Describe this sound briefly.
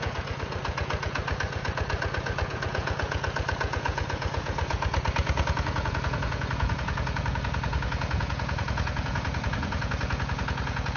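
Single-cylinder diesel engine of a Hinota 155 DI two-wheel walking tractor running steadily with a rapid, even chug. It is working under load, pulling a disc plow through dry soil.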